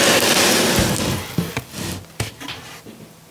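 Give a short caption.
Cardboard box being unpacked by hand.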